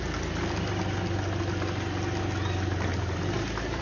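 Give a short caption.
Casters of a loaded sound-system flight-case rack rolling over a road as it is pushed: a steady low rumble with light rattling.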